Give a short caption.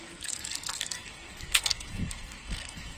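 Water splashing and dripping as cut pomfret fish pieces are rubbed and rinsed by hand in an aluminium basin of water, in irregular short splashes.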